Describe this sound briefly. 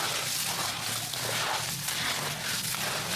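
Dry sand-cement lumps crushed by hand and crumbling into water in a basin: a dense crunching and crackling of grains and grit falling into the wet mix.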